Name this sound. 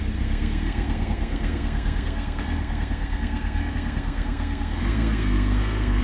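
motorcycle engine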